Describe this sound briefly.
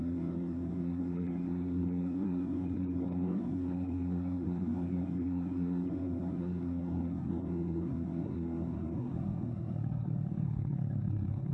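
Motorcycle engine running under way, heard from the rider's seat, with a steady hum over road noise.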